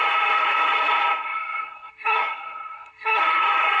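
Diesel locomotive horn (horn number 2 of three selectable) from the sound decoder of a Broadway Limited Paragon4 HO-scale EMD GP20, played through the model's speaker: a long steady blast that stops about a second in, one short toot from a quick tap, then another long blast starting near the end.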